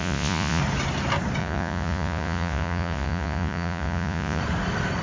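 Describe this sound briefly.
IHI 35GX-3 mini excavator's diesel engine running steadily at idle while the hydraulics raise the boom and bucket. The engine holds its speed under the hydraulic load without bogging down or stalling, which the operator takes as the sign of a machine in good working order.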